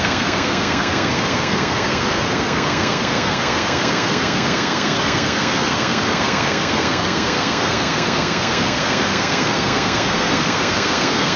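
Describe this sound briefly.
Steady rushing of river water pouring over a weir.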